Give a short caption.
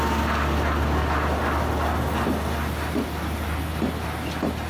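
Iyo Railway Botchan Ressha, a diesel-powered replica steam locomotive, pulling out of the station.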